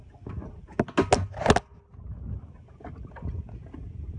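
Several sharp knocks and clatters, bunched between about a half and one and a half seconds in, from gear being handled at a fibreglass boat's livewell, over a low steady rumble.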